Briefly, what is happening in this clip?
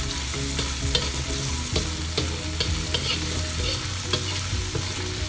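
Chopped prawns and vegetables sizzling in hot oil in a wok while a metal spatula scrapes and clinks against the pan as they are stir-fried.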